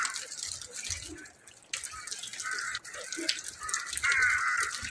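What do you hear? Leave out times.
Wet snowfall pattering and dripping: a steady patter of fine ticks and drops.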